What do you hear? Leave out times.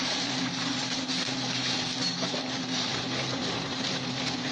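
Wood shredder running with a steady hum while its cutters chew through a hopper-load of branches, with a dense, continuous crackling and snapping of wood.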